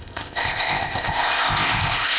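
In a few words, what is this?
handling noise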